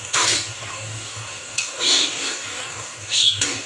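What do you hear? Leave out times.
Metal spatula stirring and scraping minced mutton keema in an aluminium pressure cooker, over a steady sizzle of the mince frying in oil.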